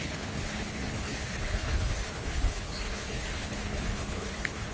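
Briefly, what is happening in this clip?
Wind rumbling on the microphone with a few faint bird chirps while a dome tent is pitched on grass.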